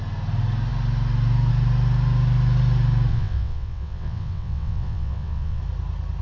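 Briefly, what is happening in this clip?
Small garden tractor engine running while plowing snow with a front blade. It runs steadily.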